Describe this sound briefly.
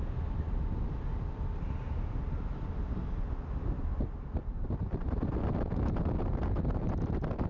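Wind buffeting the microphone in a loud, steady rumble, with scattered light clicks from hand tools and fittings being handled.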